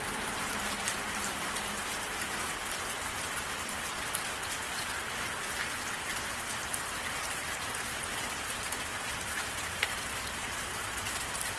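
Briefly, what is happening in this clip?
Steady rain falling on a wet road, an even hiss with a few faint drip ticks.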